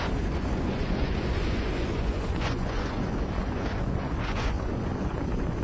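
Strong wind buffeting the microphone over the rush of rough sea along a ship's hull, with hissing surges of breaking water at the start, about two and a half seconds in and about four and a half seconds in.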